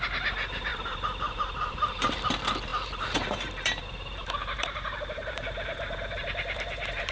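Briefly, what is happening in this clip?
A chorus of wild animals calling in rapid pulsed trills at several pitches, overlapping without a break.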